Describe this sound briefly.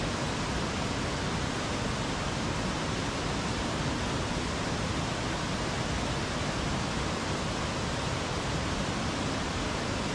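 Heavy rain and rushing water making a loud, steady rush with no breaks.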